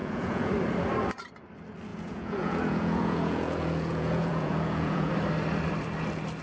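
Steady low hum of a motor running close by, amid outdoor street noise; the sound drops off abruptly about one and a half seconds in, then the hum builds back and holds.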